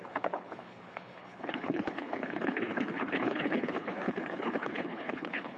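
Several horses galloping: a dense clatter of hoofbeats that starts abruptly about one and a half seconds in, after a few scattered clicks, over the hum and crackle of an old film soundtrack.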